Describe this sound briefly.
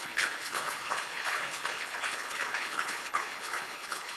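Audience applause.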